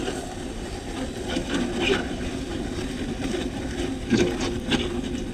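MudMixer portable concrete mixer running: its electric motor turns the auger spindle in the chute, churning dry concrete mix with hose water in a steady, gritty grinding.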